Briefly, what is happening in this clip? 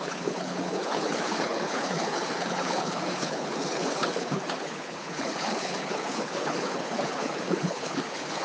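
Sea waves washing against the shore, a steady rushing that surges louder now and then.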